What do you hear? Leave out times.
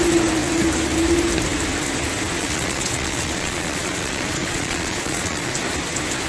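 Heavy rain falling on paved streets, a steady hiss.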